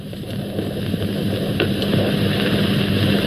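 Worn 1960s film soundtrack played over a video call: a steady hiss with a low hum, slowly growing louder, with one faint click about one and a half seconds in.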